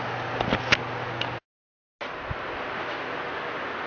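Steady workshop background noise with a low hum, a few short handling clicks about a second in, then a brief total dropout at an edit cut before the steady noise resumes.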